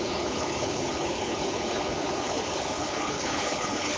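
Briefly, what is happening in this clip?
Electric rod-rolling machine running steadily as a steel rod is fed between its rollers, a constant motor-and-roller hum.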